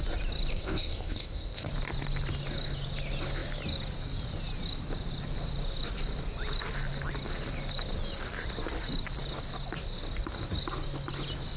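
Lions feeding on a zebra carcass: irregular wet clicks, cracks and tearing from chewing and pulling at the meat, the sharpest crack about one and a half seconds in. Underneath is a steady, evenly pulsing high insect trill and a low hum that comes and goes.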